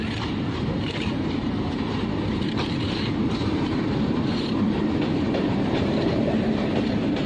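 WDM-3A diesel-electric locomotive running as it hauls a passenger train past, its ALCO 16-cylinder engine's low drone growing gradually louder as it draws level, with the wheels clicking over rail joints as the coaches roll by.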